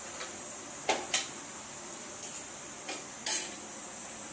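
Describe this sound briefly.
Several light clinks and knocks of a stainless steel plate being handled and set down, over a steady hiss.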